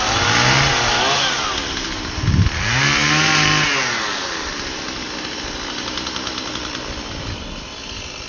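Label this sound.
power tool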